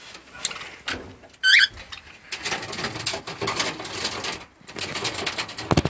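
Caged cockatiels and other small parrots calling. One loud whistled chirp comes about one and a half seconds in, followed by dense, scratchy chattering with a short break about four and a half seconds in.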